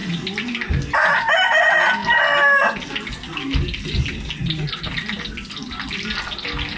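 A rooster crows once, loud, about a second in, lasting under two seconds. Under it, eggplant slices crackle and sizzle as they fry in hot oil in a wok.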